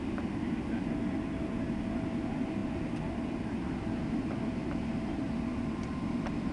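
Steady low rumble inside an airliner's cabin while it taxis: jet engines at idle thrust and the wheels rolling on the taxiway, with a faint steady hum over it.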